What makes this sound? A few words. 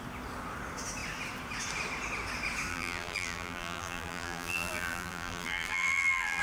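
rooster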